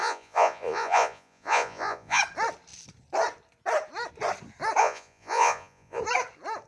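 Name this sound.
dog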